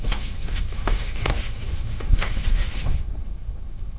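Irregular rustling and soft taps from a child patting his head and spinning right next to the microphone, stopping about three seconds in.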